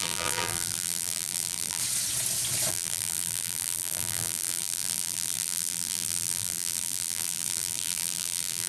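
Chicken thighs and sausages sizzling in oil in a stainless steel frying pan, a steady hiss. About half a second in, one short metallic clank with a brief ring from a stainless pan being handled.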